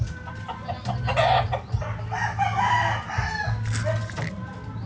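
Chickens clucking, with a rooster crowing.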